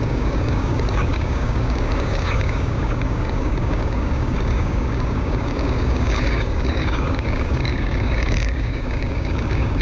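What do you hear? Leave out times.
Wind buffeting the microphone of a GoPro on a moving bicycle: a loud, steady low rumble, with occasional light clicks and knocks.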